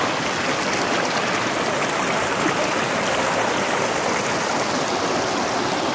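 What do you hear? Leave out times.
Shallow rocky stream flowing over stones, a steady rush of running water.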